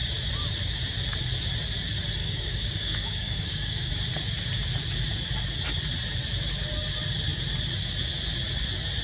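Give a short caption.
Steady, unbroken high-pitched chorus of insects trilling.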